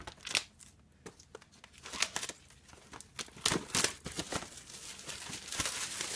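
Clear plastic shrink wrap being slit and torn off a cardboard box. Scattered scratches and crackles come first, then steady tearing and crinkling from about halfway through.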